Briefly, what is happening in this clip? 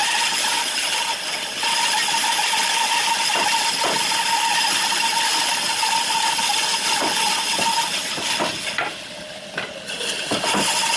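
Bandsaw running and ripping through a round log section, a steady whine over the hiss of the blade in the wood.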